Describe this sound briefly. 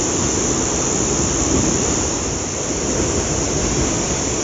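A steady high-pitched insect chorus drones without a break over a low rushing wash of sea and wind noise.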